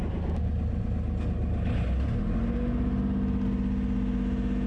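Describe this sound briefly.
Lifeboat's diesel engine running, heard from inside the enclosed cabin: loud and steady.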